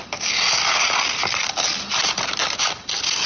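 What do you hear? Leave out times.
Scissors cutting through two layers of white paper at once, with a series of sharp snips and the paper rustling and crinkling as it is turned between cuts.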